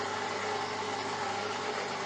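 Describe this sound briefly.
Metal lathe running at a steady speed while turning down a small brass air-line tail fitting, with a constant whir from its motor and gearing.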